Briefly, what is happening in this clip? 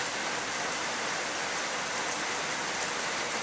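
Steady rain falling on trees, grass and the roof, a dense even hiss with occasional louder drips from water running off the eaves; it eases off slightly over the half minute.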